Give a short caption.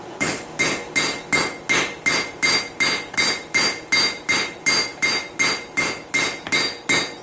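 Cross-peen hammer striking a red-hot railroad spike on an anvil, drawing out and flattening a froe blade.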